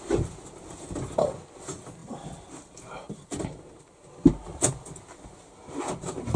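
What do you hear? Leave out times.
Irregular knocks and scrapes of bricks being handled and fitted into a brick stove's firebox.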